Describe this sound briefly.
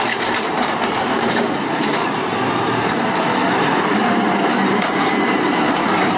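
Automated side-loader garbage truck's arm lifting and shaking a green-waste cart into its hopper, with dense rattling and knocking over the running engine.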